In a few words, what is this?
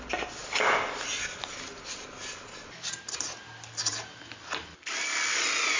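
drill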